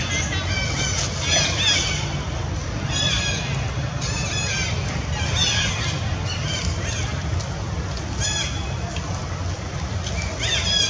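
A baby macaque crying in repeated short, high-pitched squealing calls, each bending up and down in pitch, over a low steady rumble. These are the distress cries of an infant being weaned from its mother's milk.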